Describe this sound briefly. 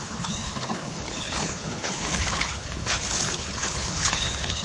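Outdoor forest ambience: a steady low rumble with scattered soft clicks and a few short high chirps.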